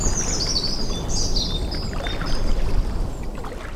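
Birds chirping and warbling over a steady low rumbling noise. The birds fall away about two seconds in, and the whole fades out near the end.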